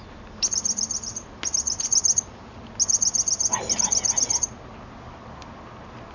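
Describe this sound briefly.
High-pitched, rapid chirping trills.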